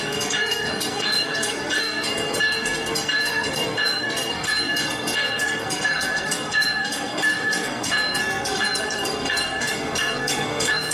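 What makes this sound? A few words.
train horn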